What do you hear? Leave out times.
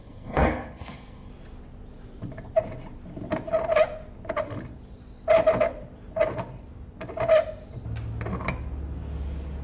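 Metal parts of an antique beer hand pump being taken apart by hand.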